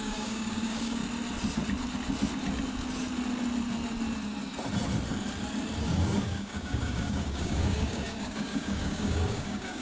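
Motor of a powered drain snake running steadily, its pitch sagging slightly. From about four and a half seconds in it runs unevenly, with irregular low pulses, as the cable works against a grease clog in the kitchen sink drain line.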